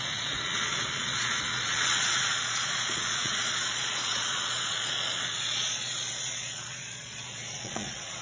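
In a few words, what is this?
drill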